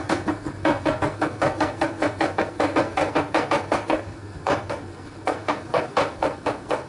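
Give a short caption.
Knife chopping vegetables on a cutting board.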